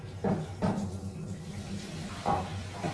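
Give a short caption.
Eating with the hands at a table.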